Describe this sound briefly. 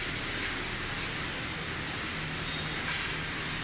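Loud, steady machinery noise of a working factory floor: a constant hiss with a low hum underneath and no separate events.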